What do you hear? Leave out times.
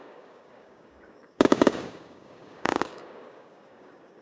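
Fireworks battery firing 30 mm shots with flash-report bangs.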